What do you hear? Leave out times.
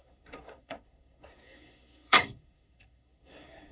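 Copper pipe and brass fittings being handled and offered up into place.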